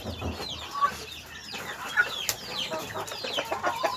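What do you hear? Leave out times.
A flock of domestic chickens clucking and calling without pause, many short calls overlapping.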